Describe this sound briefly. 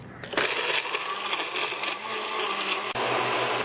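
Personal single-serve blender running, blending milk and frozen fruit into a smoothie.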